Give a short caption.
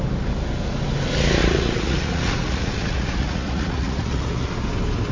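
Car driving slowly through floodwater, heard from inside the cabin: a steady low engine and road rumble.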